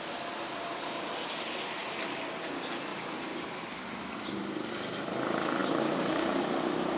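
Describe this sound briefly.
Osaka Monorail trains passing on the elevated beam.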